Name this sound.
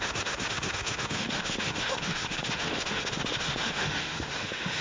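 tooth polishing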